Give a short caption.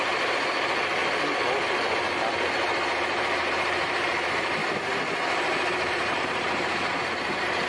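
Diesel engine of a Caterpillar rubber-tracked tractor running steadily as it pushes snow with a large front plow blade.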